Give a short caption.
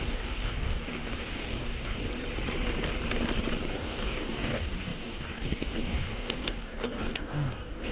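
A Specialized Camber 650b mountain bike on Fast Trak tyres ridden fast down a dirt singletrack, with wind rushing over the camera microphone: a steady rushing noise with scattered rattles and clicks from the bike and trail.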